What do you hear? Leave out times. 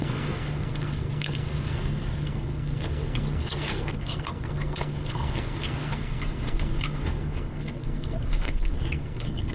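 People eating at close range: chewing, with chopsticks clicking against bowls and plastic takeout containers in scattered sharp clicks. A steady low hum runs underneath.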